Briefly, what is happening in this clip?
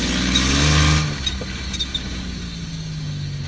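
Off-road vehicle's engine accelerating.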